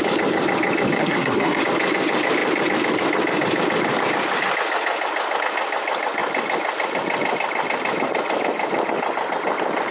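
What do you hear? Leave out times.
An engine running steadily with a fast, even pulsing.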